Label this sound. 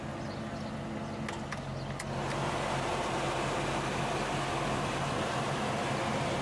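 car AC blower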